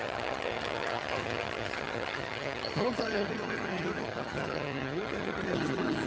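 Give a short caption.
A basketball bounced a few times on a hardwood court by a player at the free-throw line, over the steady murmur of an indoor arena crowd.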